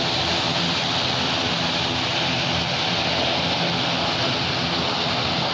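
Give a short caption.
Turboprop airliner engines and propellers on the landing roll: a steady, loud drone with a low multi-toned hum beneath a wide rushing hiss.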